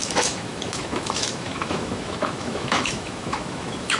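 People biting and chewing sushi up close: soft, scattered mouth clicks and crunches, a few of them louder, near the start and about three seconds in.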